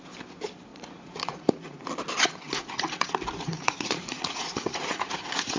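Small white cardboard box being handled and its flap opened by hand: irregular light taps, scrapes and rustling of card.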